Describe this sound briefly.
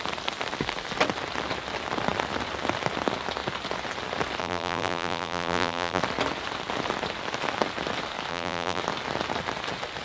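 Steady rain falling without let-up, many individual drops ticking on a nearby surface.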